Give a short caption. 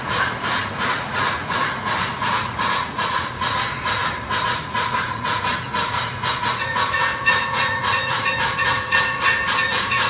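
Steam chuffing and wheel clatter from an MTH O-gauge Union Pacific Big Boy model locomotive's Proto-Sound 3.0 sound system: a fast, even chuff over the clicking of wheels on the track.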